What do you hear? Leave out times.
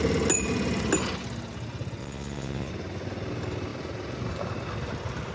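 A golf cart's engine runs steadily while driving.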